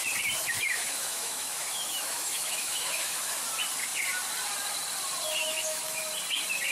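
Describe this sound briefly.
Red-whiskered bulbuls calling: short chirps and warbled phrases come and go throughout.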